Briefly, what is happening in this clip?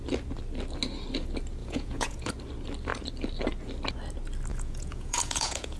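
Biting into chocolate-coated ice cream bars.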